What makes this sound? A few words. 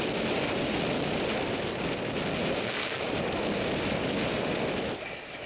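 wind noise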